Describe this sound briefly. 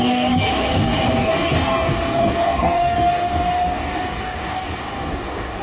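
Orange-striped JR Central electric train accelerating away from the platform.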